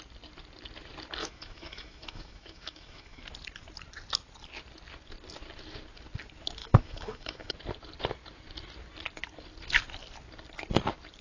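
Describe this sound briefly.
Close-miked chewing of a hand-eaten rice meal with fried chicken and raw vegetables. Steady mouth clicks are broken by a few louder crunching bites.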